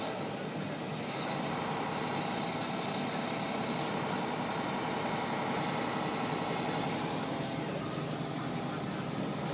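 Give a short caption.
Steady drone of a semi truck's diesel engine and road noise heard inside the cab while driving at highway speed.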